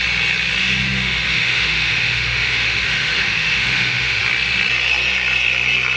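Handheld electric car polisher with a foam pad running steadily on the paint of a car door, a low motor hum under a higher whine. It is working compound into the paint to cut out bird-dropping damage.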